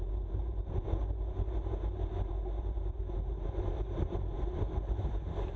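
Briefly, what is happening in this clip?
Steady wind rush and road noise from a road bike ridden at race speed, with a heavy low rumble of wind buffeting the microphone.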